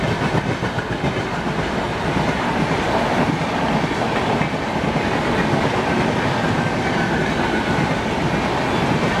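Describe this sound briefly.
Express passenger train hauled by a WAP-7 electric locomotive passing close at speed: a loud, steady rush of coach wheels on the rails with clickety-clack over the rail joints.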